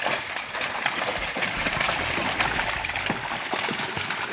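Fish thrashing in a drag net pulled into shallow water, making rapid, irregular splashing.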